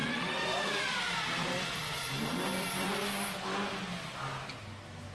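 A car accelerating, its pitch sweeping up and back down, with a high hiss for about a second and a half in the middle.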